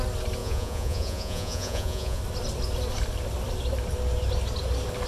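Bees buzzing around a hive entrance: a faint, wavering hum of wingbeats as bees crowd the opening and fly in and out, over a steady low rumble.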